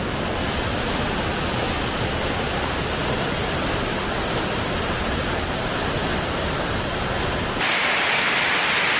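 Steady rushing of white-water river rapids over rocks. About seven and a half seconds in it cuts abruptly to a thinner, higher hiss without the deep rumble.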